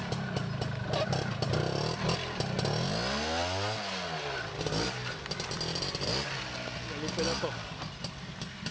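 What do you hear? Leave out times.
Trials motorcycle engine revving up and down over and over as it is ridden slowly through a rocky section, its pitch rising and falling with the throttle.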